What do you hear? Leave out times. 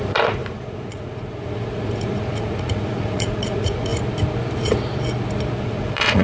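Small steel nuts being turned onto threaded M6 studs and a steel mini-lathe carriage part handled on a wooden bench: scattered light metal clicks and clinks.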